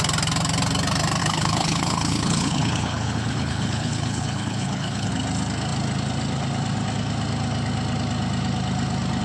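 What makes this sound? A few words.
tractor engine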